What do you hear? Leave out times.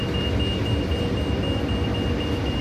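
Stationary MTR Light Rail Phase III car with its door warning sounding.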